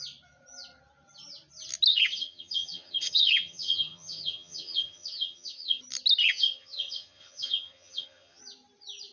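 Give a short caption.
Prenjak songbird calling.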